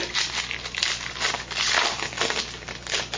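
Plastic and foil trading-card pack wrapper crinkling in the hands as it is worked open: a dense, irregular crackle.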